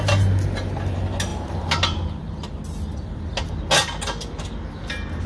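Metal clinks and knocks as a propane-tank hold-down bracket is fitted over two tanks on a trailer's tongue tray, with a sharper knock about three and a half seconds in. A low steady hum fades out a little after one and a half seconds in.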